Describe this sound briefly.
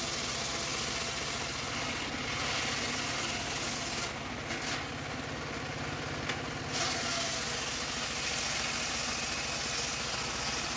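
Engine-driven circular saw of a portable sawmill ripping a log of weru wood lengthwise, the engine running steadily under load.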